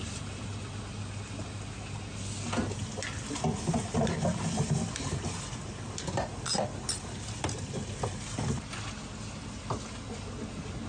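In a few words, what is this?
dishes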